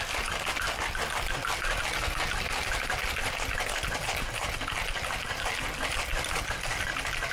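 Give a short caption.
Ice cubes rattling inside a metal cocktail shaker shaken hard, a fast, continuous clatter of ice against the steel tin as the drink is chilled.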